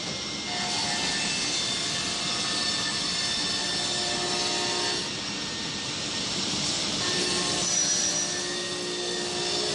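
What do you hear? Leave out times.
Anderson PTP-5013 CNC boring machine at work drilling cam-lock holes in wood panels, with the steady noise of its spindles, head travel and dust extraction.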